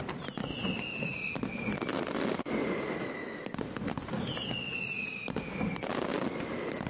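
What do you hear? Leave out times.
Mascletà firecrackers going off over and over in quick succession, sharp bangs high in the air.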